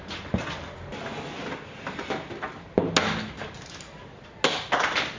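Knocks and thumps of a large white panel being carried and handled, with sharp impacts about two and a half seconds in and again near the end.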